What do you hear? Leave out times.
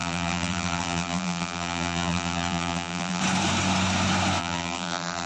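Tracked rice combine harvester running steadily as it cuts and threshes rice: a low engine hum under a broad machine drone that grows louder as it passes close and fades as it moves away.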